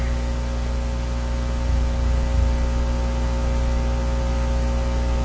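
Steady electrical hum with hiss from the recording microphone, with no other sound source apparent; a few soft low bumps near the start and about one and a half seconds in.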